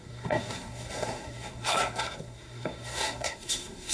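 Scattered light knocks and clicks of a wooden frame and support sticks being handled on a workbench, the loudest about one and a half seconds in, over a faint steady low hum.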